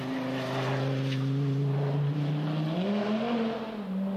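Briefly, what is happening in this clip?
A sports car's engine running hard.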